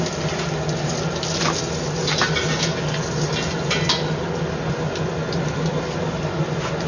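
Gas forge running with a steady hissing roar over a low hum. A few light clicks sound partway through.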